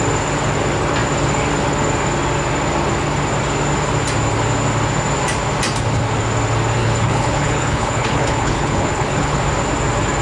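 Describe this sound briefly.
A steady mechanical drone with a low hum and a rushing hiss, with a few faint clicks.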